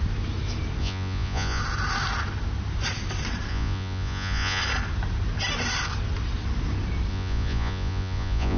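Four short scratchy, rustling scrapes between about one and a half and six seconds in, the third the longest and the last the sharpest.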